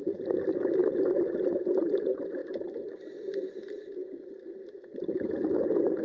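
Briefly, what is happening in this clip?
Scuba diver breathing through a regulator underwater.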